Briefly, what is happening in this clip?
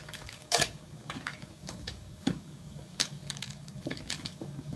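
Irregular scratchy clicks and scrapes of cats' paws and claws scrabbling on a hardwood floor and a ridged exercise mat as a kitten and an older cat play.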